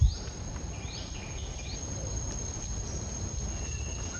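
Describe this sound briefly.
Outdoor nature ambience: a steady high-pitched insect drone.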